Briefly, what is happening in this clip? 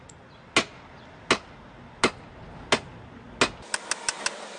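FiveJoy folding shovel's steel blade edge chopping into a dry hardwood stick.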